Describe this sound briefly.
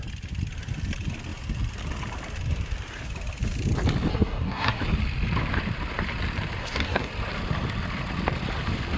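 Mountain bike rolling down a dirt and rock trail: tyre rumble with frequent knocks and rattles from the bike over bumps, and wind on the microphone.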